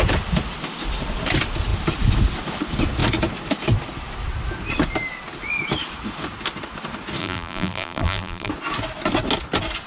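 Plastic rear trim panel of a BMW 1 Series centre console being pushed and wiggled against its plastic tabs and spring clips: irregular clicks, knocks and handling thumps as it refuses to seat because the clips are misaligned.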